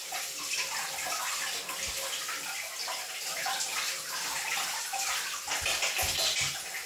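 Irregular wet swishing and splashing of hands, with a few louder bursts near the end.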